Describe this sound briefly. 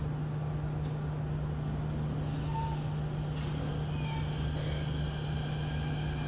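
Interior of an SMRT CT251 metro train: a steady low hum of the car's running equipment.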